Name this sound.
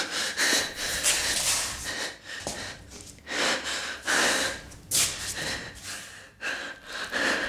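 breathing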